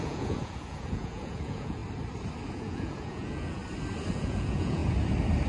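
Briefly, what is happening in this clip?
Ocean surf breaking and washing up a sandy beach, with wind buffeting the microphone.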